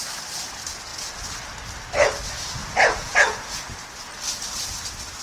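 Pit bull barking: three short barks, one a little over one and a half seconds in and then two in quick succession about a second later.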